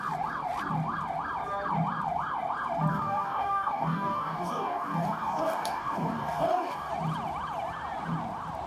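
An emergency vehicle's yelp siren, its pitch sweeping quickly up and down several times a second. Under it a low thump repeats about once a second.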